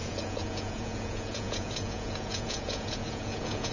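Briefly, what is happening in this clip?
Drilling machine running steadily while it feeds a burnishing tool down through a 125 mm bore.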